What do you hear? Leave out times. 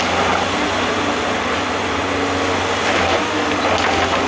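Forestry harvester running under hydraulic load as its head feeds a felled stem, with many sharp cracks of branches and wood splintering.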